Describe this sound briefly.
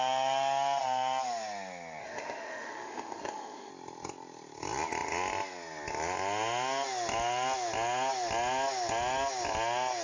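Stihl 070 two-stroke chainsaw ripping lengthwise through a teak log, its revs dipping and climbing back over and over as the chain cuts.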